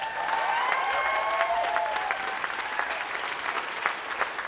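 Crowd applauding steadily, with a few voices cheering and whooping over the clapping in the first two or three seconds.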